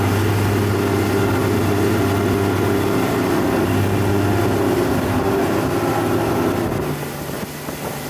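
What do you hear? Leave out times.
Motorboat engine running under way while towing a tube, with rushing wake and wind noise.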